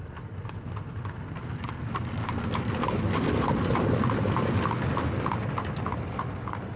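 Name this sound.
horse hooves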